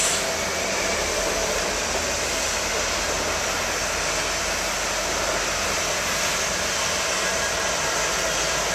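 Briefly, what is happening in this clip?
Union Pacific passenger train cars rolling over a steel girder bridge: a steady rumble of wheels on rail.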